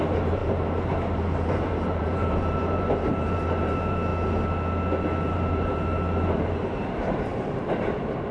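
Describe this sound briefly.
Running sound inside a KiHa 11 diesel railcar under way: steady wheel and rail noise over a low engine drone, with a thin whine that comes and goes.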